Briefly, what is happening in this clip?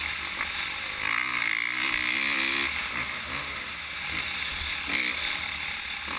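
Motocross bike engine revving hard and easing off again and again as the rider accelerates out of turns and over jumps, heard from a camera on the bike.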